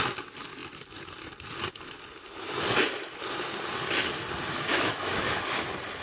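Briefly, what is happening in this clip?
Drainage gravel poured from a plastic bag into a trench, the stones rattling and sliding out in uneven rushes.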